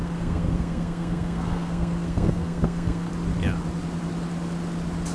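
Steady low mechanical hum of a railroad drawbridge's drive machinery as the span is lowered, with wind rumbling on the microphone.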